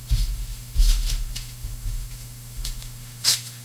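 Hands handling trading cards at a table: two dull bumps in the first second or so, then short crisp rustles and clicks, the sharpest about three and a half seconds in.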